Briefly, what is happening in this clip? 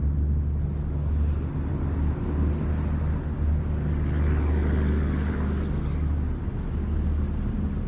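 Car engine running with a steady low rumble, heard from inside the car.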